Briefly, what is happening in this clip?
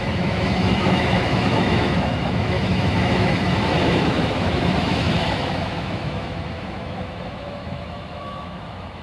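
A Hitachi Class 800 IEP train passing through a station at speed.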